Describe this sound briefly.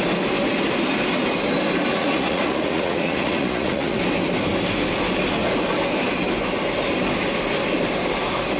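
Intermodal freight train passing close by, its trailer and container cars rolling over the rails in a steady, even wheel-on-rail noise.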